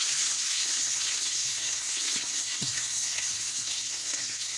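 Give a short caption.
Marinated chicken pieces deep-frying in hot oil.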